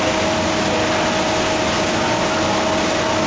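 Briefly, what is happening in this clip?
Pilot-scale fourdrinier paper machine running, with the paper sheet winding onto the reel: a loud, steady machinery din with a constant hum-like tone through it.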